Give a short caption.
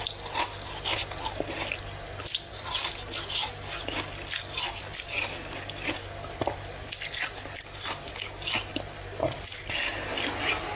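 Spoon scraping and crunching through packed freezer frost: a dense run of crisp, gritty crunches and crackles with short pauses, over a faint low steady hum.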